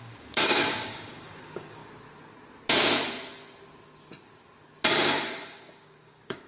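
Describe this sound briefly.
A hammer strikes a steel rod set against the centre bore of an automatic washing machine's metal transmission housing, driving it through to knock out the shaft and bearing.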